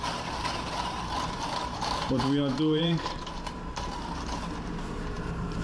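Hand-cranked coffee grinder grinding coffee beans: a continuous gritty crunching made of fine, rapid clicks.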